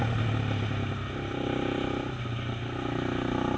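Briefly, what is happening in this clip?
Quad (ATV) engine running under way, its revs rising and falling with the throttle.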